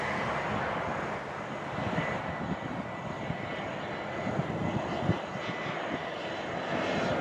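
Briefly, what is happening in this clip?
Airbus A320's jet engines on landing approach.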